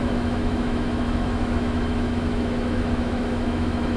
Austin, Crow Ln., Building air-conditioner
USA, Texas, Austin, Building air conditioner, Night, Binaural